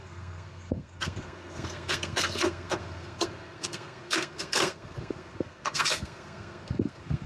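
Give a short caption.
An Asus DVD-RW optical drive being slid by hand into a computer case's 5.25-inch drive bay: a run of scrapes and sharp clicks of the drive's metal housing against the bay.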